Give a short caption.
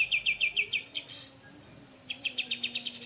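Cucak jenggot, a crested bulbul, giving its besetan.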